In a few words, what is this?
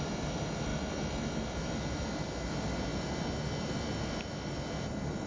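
machine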